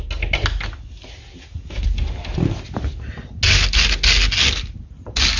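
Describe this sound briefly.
Animal claws scratching rapidly at a door, in short scrabbling bursts.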